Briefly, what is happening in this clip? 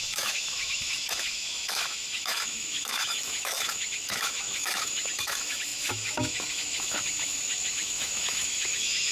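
Forest insects droning steadily on a high, even note.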